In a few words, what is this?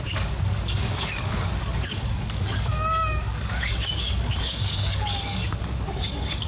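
animal call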